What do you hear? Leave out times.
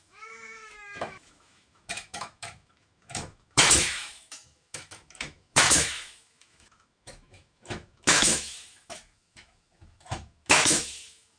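Pneumatic nail gun firing into a 2x4 wooden frame.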